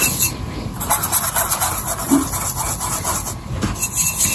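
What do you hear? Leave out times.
Paintbrush bristles brushing and swirling wet watercolour paint round a plate, a faint scratchy rubbing that comes in several stretches broken by short pauses.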